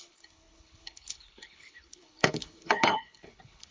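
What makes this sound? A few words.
mixing bowl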